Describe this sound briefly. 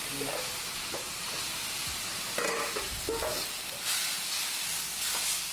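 Food sizzling in a hot pan while it is stirred with a utensil.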